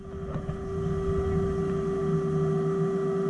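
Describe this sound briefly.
A steady mechanical hum with a held tone.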